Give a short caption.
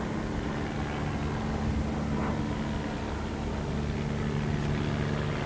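Steady engine drone with a low hum.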